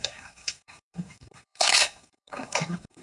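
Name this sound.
rustling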